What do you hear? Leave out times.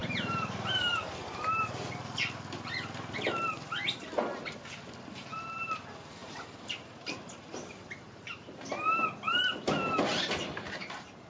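Baby macaque crying: a long run of short, arching whimpering cries.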